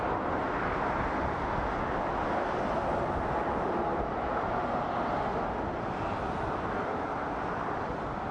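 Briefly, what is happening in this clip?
Steady road traffic noise from lorries and cars on a dual carriageway: tyre roar and diesel engine rumble of passing trucks.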